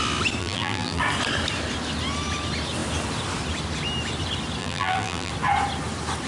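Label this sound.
dog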